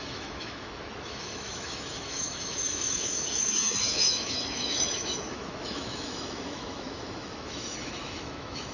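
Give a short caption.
Passenger cars of a Norfolk Southern office car special rolling past with a steady rumble and high-pitched wheel squeal.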